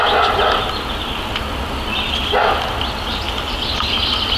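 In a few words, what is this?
insects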